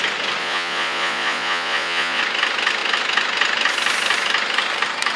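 Bus engine idling with a steady clatter ticking about four times a second, with a short hiss about three and a half seconds in.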